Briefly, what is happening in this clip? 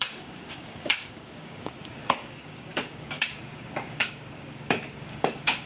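Butcher's cleaver chopping beef on a wooden chopping block.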